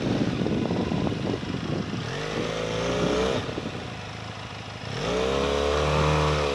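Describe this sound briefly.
Motorcycle engine running at low speed over a rough dirt track.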